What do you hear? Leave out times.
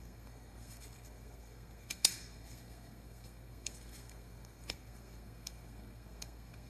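Small scattered plastic clicks and ticks from fingers working the plastic fuel-line connector clips on a Piaggio fuel pump.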